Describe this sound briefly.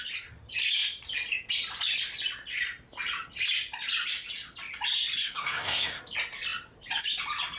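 Budgerigar chattering.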